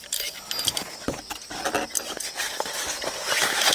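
Handling noise from a small hand digging tool, a combined shovel and pick: irregular clicks and knocks as it is worked in the hands. Rustling is heard as it is slipped into its fabric pouch near the end.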